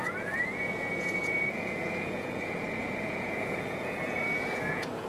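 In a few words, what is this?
whine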